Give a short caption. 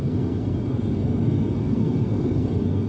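ATR turboprop airliner's engines and propellers heard from inside the cabin: a steady, loud drone with a few thin, steady high tones above it.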